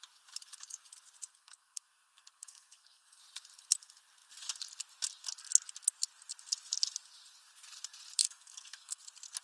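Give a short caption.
Hawfinch cracking sunflower seeds in its bill: irregular sharp clicks and cracks coming in clusters, with short pauses between.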